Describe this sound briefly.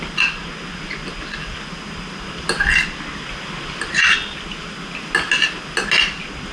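A fork clinking and scraping on a dinner plate in scattered, separate taps.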